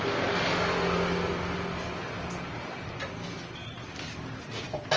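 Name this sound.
motor vehicle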